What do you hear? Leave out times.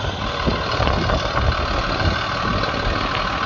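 A 2005 Freightliner Business Class M2 truck tractor's diesel engine idling steadily.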